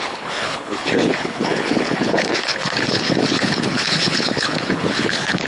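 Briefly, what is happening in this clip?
Rustling and crackling of a leafy branch and camera handling close to the microphone.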